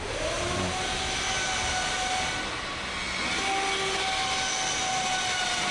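A machine running steadily: a rushing noise with a whine that fades in and out, growing louder about three and a half seconds in.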